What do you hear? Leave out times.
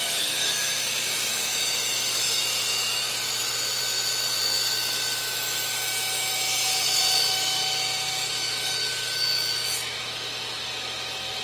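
Masking tape being pressed and smoothed onto plywood, with soft rustles and clicks.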